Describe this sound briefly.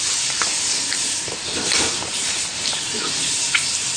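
A baby sucking and gumming a roast chicken drumstick: soft wet smacking and clicking mouth noises over a steady hiss.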